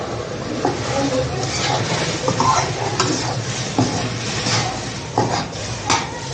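Semolina roasted in ghee sizzling as hot water is worked into it, while a slotted metal ladle stirs and scrapes the metal kadai, knocking against it sharply several times.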